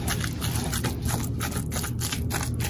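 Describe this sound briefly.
A whisk stirring a thick, chunky mixture of chopped eggplant, ground meat, egg and cornstarch in a bowl: a fast, irregular run of clicks and scrapes.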